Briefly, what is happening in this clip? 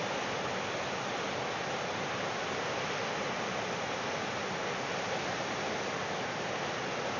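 A wide river waterfall and its rapids rushing steadily, whitewater pouring over a broad rock ledge.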